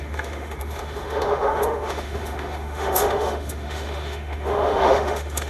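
Plastic armor and straps being handled while strap snaps are fastened: light scraping and a few faint clicks, with three soft swells of rustling about a second and a half apart.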